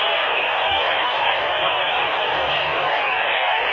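Steady hiss of FM static from a Baofeng BF-F8HP handheld radio tuned to the AO-91 (Fox-1B) satellite downlink, with no voice coming through between transmissions.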